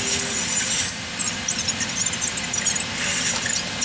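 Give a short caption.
Newly hatched chicken chicks peeping inside an egg incubator, many quick high chirps overlapping, over a steady low hum.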